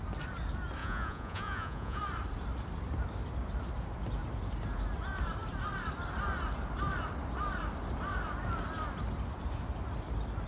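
Crow cawing repeatedly, in a run of calls about half a second in and a longer run from about the middle until near the end, over a steady low rumble.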